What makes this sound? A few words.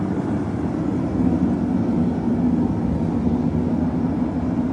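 rumble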